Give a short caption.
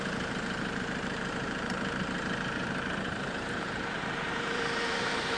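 Off-road vehicle engine running steadily while driving slowly over a rough dirt track, with a steady whine over the rumble.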